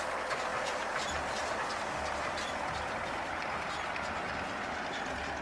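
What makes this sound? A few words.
round baler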